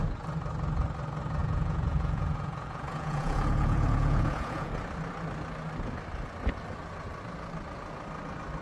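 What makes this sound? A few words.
diesel engine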